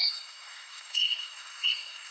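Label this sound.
bird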